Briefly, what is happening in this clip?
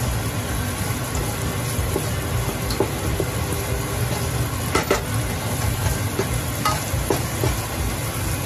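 Garlic and onion sizzling in hot oil in a metal pot, stirred with a wooden spatula that scrapes and now and then taps the pot with short sharp clicks.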